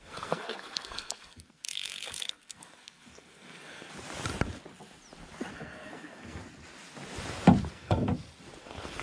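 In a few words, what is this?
fly reel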